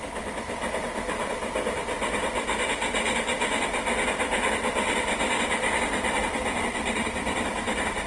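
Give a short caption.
Narrow-gauge Orenstein & Koppel steam locomotive running light on a test run. Its working sound grows steadily louder as it approaches.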